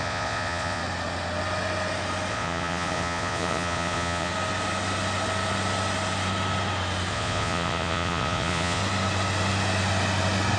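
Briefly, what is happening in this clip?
Timberjack 240C skidder's diesel engine running steadily as the machine drives through deep snow, growing steadily louder as it approaches.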